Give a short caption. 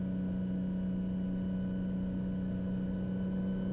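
Renault Mégane V6 Trophy race car's 3.5-litre V6 at speed, heard on board.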